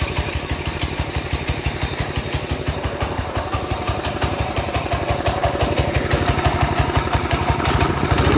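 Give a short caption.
A chopper motorcycle's engine running, its firing pulses steady and even.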